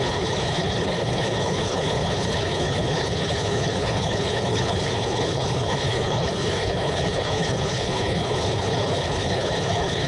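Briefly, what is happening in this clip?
Waste oil burner running steadily under a pan of water at a rolling boil: a loud, even rush of flame that does not change.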